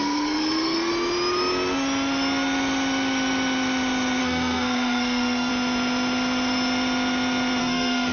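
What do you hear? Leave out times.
Centrifuge motor and rotor whining as it spins up.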